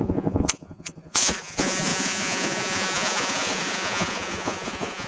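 Javelin anti-tank missile fired from the shoulder: two sharp clicks, then a loud sharp launch blast about a second in, followed by a long rushing hiss as the missile's rocket motor carries it away, slowly fading.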